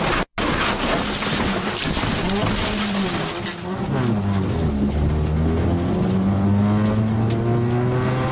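Race car engine heard from inside the cabin. It opens with a loud rushing noise, and the sound cuts out for an instant about half a second in. From about three and a half seconds in, the engine note climbs as the car accelerates, then holds at a steady high pitch.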